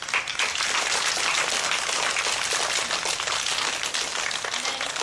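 A crowd applauding: many hands clapping together in a dense, steady patter that breaks out suddenly.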